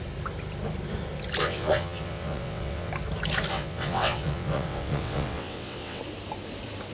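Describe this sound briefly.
Water splashing and trickling in a shallow plastic koi bowl as a small koi is scooped up by hand.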